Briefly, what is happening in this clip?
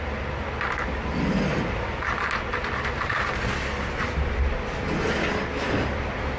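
Loose steel hinges clinking and scraping as they are handled and set down on a wooden bed platform.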